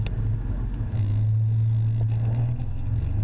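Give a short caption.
Motorboat engine running under way with a steady drone.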